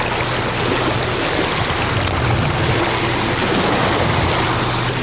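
Steady wash of shallow lake water lapping around a wading angler, with one faint click about two seconds in.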